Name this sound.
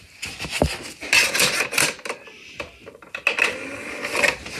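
DVD player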